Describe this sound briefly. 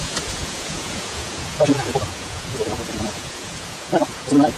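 Hammock being hung in a wooden shelter.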